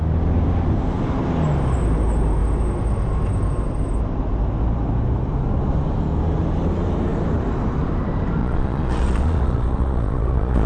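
Road traffic heard from a moving bicycle: the engines of buses and cars run close by over a steady road noise. A thin high squeal sounds for a few seconds, starting about one and a half seconds in.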